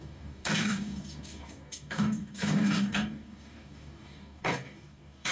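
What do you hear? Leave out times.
Plates, glasses and cutlery clinking and clattering in irregular knocks as dishes are handled and put away from a wire dish rack.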